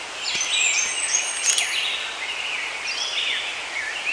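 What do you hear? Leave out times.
Birds calling.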